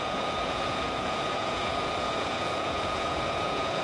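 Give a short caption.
F-35 jet noise in flight, a steady loud rush with whining tones.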